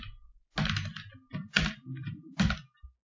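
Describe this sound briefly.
Computer keyboard being typed on: irregular short runs of key clicks with brief pauses between them.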